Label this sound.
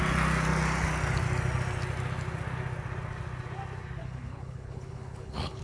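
car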